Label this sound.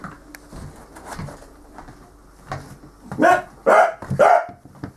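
dog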